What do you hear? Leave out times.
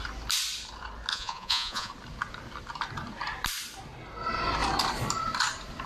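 Irregular plastic clicks and snaps as a small folding camera quadcopter is handled and its arms are swung out.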